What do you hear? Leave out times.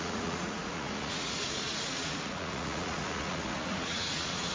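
WP-class 4-6-2 steam locomotive hauling its train slowly, heard from a coach.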